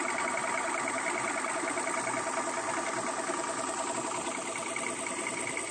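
Small boat motor running steadily, a fast, even mechanical whirr with a thin high whine over it.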